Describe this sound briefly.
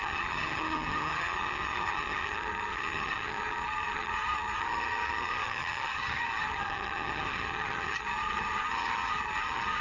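Onboard engine of a small open-wheel dirt-track race car running hard at racing speed.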